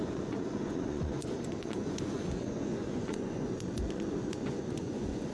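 Iwatani cassette gas torch burner blowing steadily into kindling in a small fire pit, with sharp crackles from the burning twigs scattered through it.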